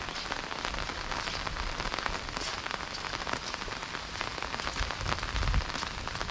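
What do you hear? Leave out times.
Steady rain falling on leaves and a wet brick path, with many scattered drops ticking.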